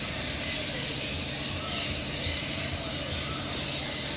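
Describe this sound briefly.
Many caged parrots chirping and squawking in an aviary, their short high calls overlapping.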